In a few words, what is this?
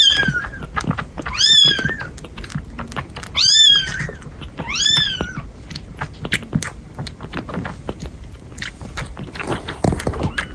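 kitten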